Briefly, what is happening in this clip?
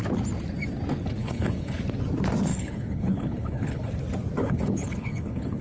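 Wooden rowboat rowed with a pair of oars.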